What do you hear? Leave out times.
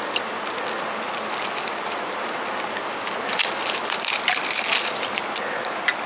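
Thin sheet of ice being snapped and crushed by hand, crackling.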